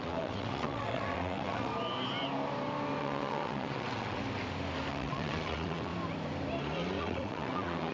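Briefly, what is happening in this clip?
Several banger-racing van engines revving and running hard together around the oval, their pitches rising and falling and overlapping.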